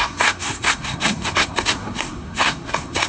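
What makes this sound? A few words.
rubbing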